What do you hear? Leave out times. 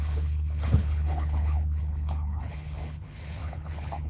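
Two people chewing and eating pizza, with faint mouth sounds and small clicks over a steady low hum.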